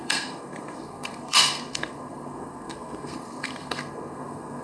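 Plastic mounting clip for a T5 LED light bar being handled and snapped into place: a sharp click about half a second in, a louder snap about one and a half seconds in, then a few faint ticks.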